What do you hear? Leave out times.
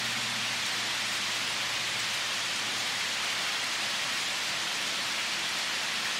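Heavy rain pouring steadily, a dense even hiss, with a faint low hum underneath that shifts in pitch now and then.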